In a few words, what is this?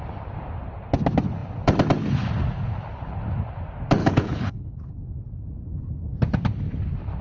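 machine gun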